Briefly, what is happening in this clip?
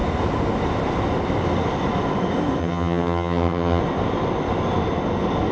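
Kawasaki R211A subway train pulling out of the station and accelerating.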